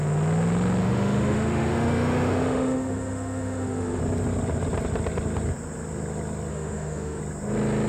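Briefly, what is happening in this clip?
Chevrolet SS's 6.2-litre V8 accelerating.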